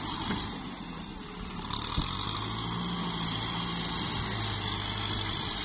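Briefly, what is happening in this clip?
Kubota M6040SU tractor's four-cylinder diesel engine running steadily while working in mud and water.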